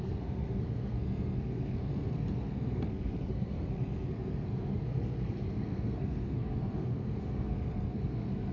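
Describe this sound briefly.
Airbus A321neo engine and airflow noise heard from inside the cabin during takeoff: a loud, steady low rumble.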